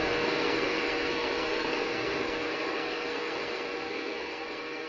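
A steady static-like hiss with a faint steady hum beneath it, slowly fading; the hum stops just before the end.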